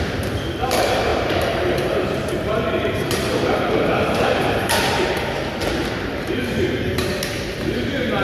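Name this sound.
badminton racket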